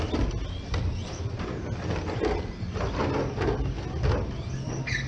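Electric RC race cars running on a track: the whine of their motors sweeps up and down in pitch as they accelerate and brake, over a steady noise of tyres, with scattered knocks and clatters.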